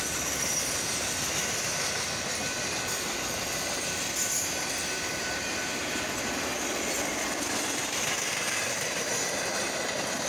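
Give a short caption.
Triple Crown RoadRailer freight train rolling steadily past, its trailers running on rail bogies: a loud, even train noise with a thin steady high tone above it.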